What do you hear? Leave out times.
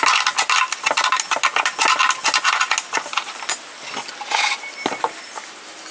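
Rapid metallic clicking and rattling in bursts.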